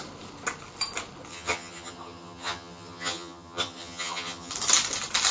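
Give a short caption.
Eating sounds: chopsticks clicking against a ceramic rice bowl in scattered, irregular clicks.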